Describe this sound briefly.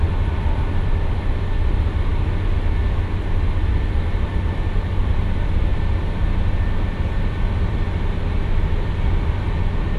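Chizu Express HOT3500 diesel railcar running at speed through a tunnel, heard inside the passenger cabin as a steady deep rumble of engine and wheels on rail.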